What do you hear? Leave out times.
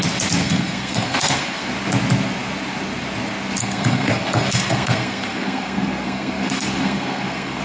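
Computer keyboard typing in short bursts of keystrokes.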